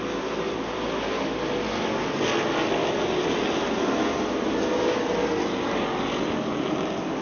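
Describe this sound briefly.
A pack of dirt-track street stock cars racing, their engines running together as one steady drone.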